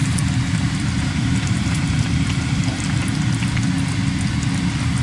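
Chicken sotanghon broth bubbling gently in the pot, a steady low simmer with faint scattered pops.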